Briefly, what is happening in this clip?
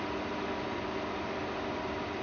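Steady machine running noise: a constant hum with several held tones over an even rushing noise, unchanging throughout.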